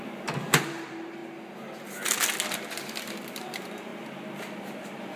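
Microwave oven door pushed shut: a light knock, then a sharp latch click about half a second in. A brief rustle follows, over a low steady hum.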